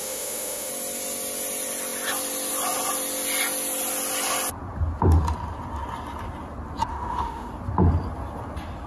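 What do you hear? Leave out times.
Pressure washer jet spraying cast iron stove panels: a steady hiss with faint steady tones underneath.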